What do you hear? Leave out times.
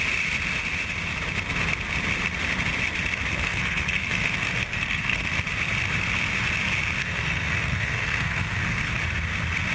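Motorcycle cruising at a steady speed, heard from a camera mounted on the bike: a constant engine drone mixed with wind rushing over the microphone.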